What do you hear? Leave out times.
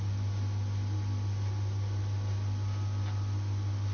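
A steady low hum from a running kitchen appliance motor, over a faint even hiss, with a few faint clicks.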